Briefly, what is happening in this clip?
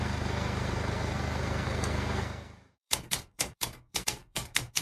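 A car engine cranking and catching.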